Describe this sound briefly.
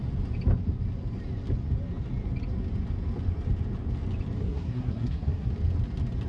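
Steady road noise inside a moving car, its tyres on wet pavement, with rain on the body and windshield.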